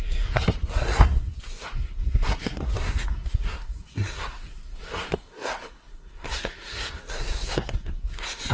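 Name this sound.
footsteps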